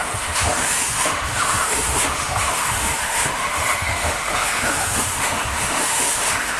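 A spatula stirring and scraping fried khichuri (rice and lentils) in a marble-coated nonstick pot: repeated scrapes with the grains rustling against the pot, over a steady low rumble.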